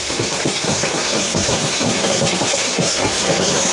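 Battered food sizzling and crackling in hot oil in an electric deep fryer: a steady hiss with many small irregular pops.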